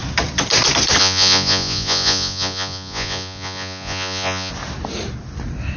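Level-crossing barrier booms with hanging mesh skirts clattering as they come to rest after lowering: a quick, irregular run of rattling clicks, loudest about half a second in, then thinning out.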